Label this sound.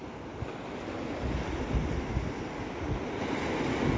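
ocean surf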